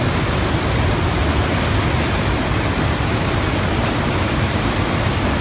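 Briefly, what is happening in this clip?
Loud, steady rushing of a flooded river torrent, the Tanaro over its banks and pouring through the streets.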